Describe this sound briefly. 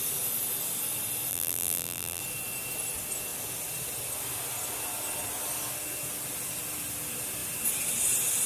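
CNC router's spindle-mounted saw blade cutting grooves in an aluminium sheet: a continuous high-pitched hiss and whine of the blade in the metal.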